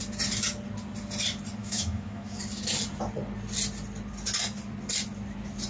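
Small kitchen knife cutting and scraping a piece of ginger root held in the hand: faint short scrapes and clicks, about a dozen at an irregular pace.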